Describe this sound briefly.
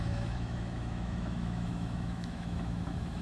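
A mini excavator's diesel engine running at a steady speed while the machine works its digging arm: a low, even engine hum.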